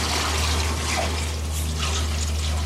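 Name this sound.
pouring water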